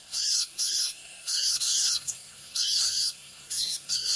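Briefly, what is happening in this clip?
Bird-lure recording of sunbird calls.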